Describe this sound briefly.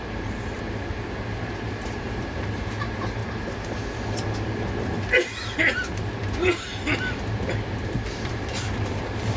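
Inside the passenger cabin of an E2-series Shinkansen running at speed: a steady low rumble of the running gear with a thin high steady tone.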